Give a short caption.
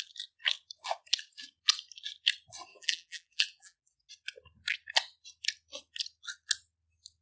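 Close-miked eating of pizza: chewing and biting, with irregular crunches and crackles of the crust.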